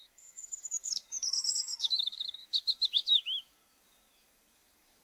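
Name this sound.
songbird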